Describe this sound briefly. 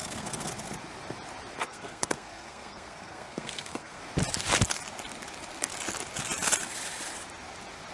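Food and plastic packaging being handled on a table.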